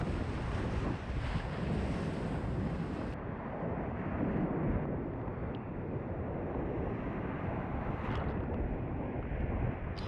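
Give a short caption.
Loud, steady rush of whitewater rapids on a steep creek, heard from a kayak as it runs through them.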